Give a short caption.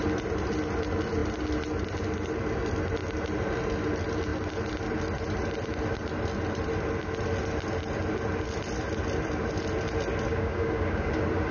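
Stick (shielded metal arc) welding arc crackling steadily without a break, over a constant machine hum.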